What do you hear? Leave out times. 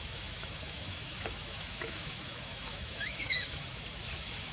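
Outdoor ambience with a steady high buzz of short repeating notes and a low rumble.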